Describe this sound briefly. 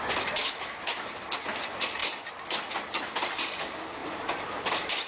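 Passenger carriages of a train rolling past.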